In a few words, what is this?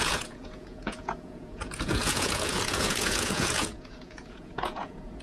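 plastic packaging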